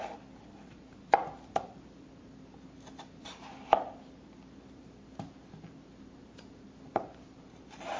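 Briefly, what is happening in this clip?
Chef's knife slicing peeled yellow potatoes into rounds on a plastic cutting board.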